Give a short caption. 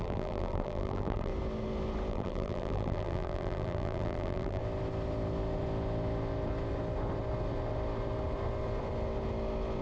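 Yamaha XSR125's single-cylinder 125 cc four-stroke engine running under way at a fairly steady speed, its note holding with only slight rises and dips.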